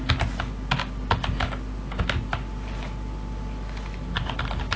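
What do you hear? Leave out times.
Typing on a computer keyboard: irregular runs of quick key clicks with short pauses, over a faint steady hum.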